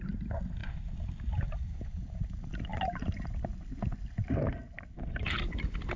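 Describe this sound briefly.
Water sloshing and gurgling heard underwater, with irregular splashes and knocks as a diver handles a speared wahoo on the spear shaft.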